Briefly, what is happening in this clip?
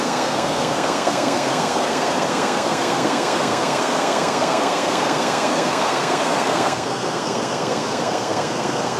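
Mountain stream rushing and splashing over rocks and small cascades: a steady, dense rush of water.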